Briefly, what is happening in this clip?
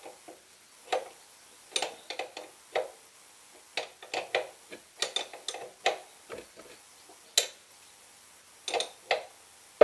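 Small metallic clicks and clinks in short, uneven bursts, with pauses between: hand tools and steel parts being worked on a car's rear hub and suspension knuckle during reassembly.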